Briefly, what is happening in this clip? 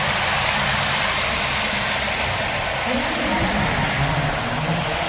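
Fountain jets spraying and water splashing down, a steady rushing hiss, with people's voices faintly underneath.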